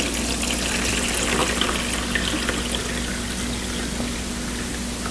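Cold water being poured faintly from a glass carafe into the top reservoir of a BUNN Velocity Brew coffee brewer, a soft trickle that slowly tapers off. The water is going in to flush the hot water out of the brewer's internal tank.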